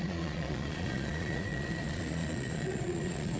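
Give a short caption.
Freight train of covered hopper cars rolling past close by: a steady, loud rumble of wheels on rail, with a high-pitched wheel squeal that comes and goes several times.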